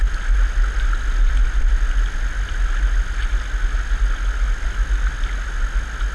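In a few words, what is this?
river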